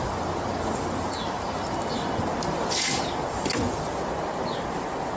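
Two short knocks about a second apart, about two and a half seconds in, over a steady outdoor background hiss.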